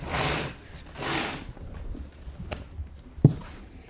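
A curtain being pulled open along its rod in two pulls, each a short rush of noise about half a second long, followed by a few light clicks, the sharpest about three and a half seconds in.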